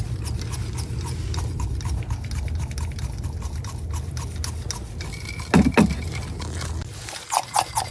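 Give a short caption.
A rubber sway-bar bushing, slick with silicone paste, being squeezed and worked onto the steel bar over a low steady hum.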